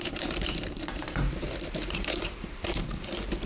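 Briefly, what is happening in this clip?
Hand-cranked cherry-wood automaton mechanism clicking and clattering as the crank turns its gears, cams and cam followers: a rapid, irregular run of small wooden clicks.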